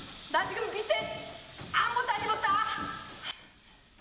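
A voice from the episode's soundtrack, speaking in short pitched phrases over a steady hiss. The hiss cuts off suddenly about three and a half seconds in.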